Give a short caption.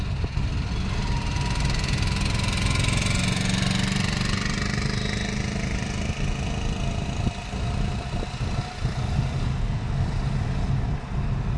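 Steady low engine rumble and road noise of a vehicle driving through city traffic.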